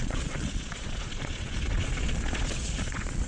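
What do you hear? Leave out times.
Mountain bike riding fast down a rough dirt trail: tyres crackling and rattling over the ground and the bike chattering over bumps, with wind buffeting the microphone.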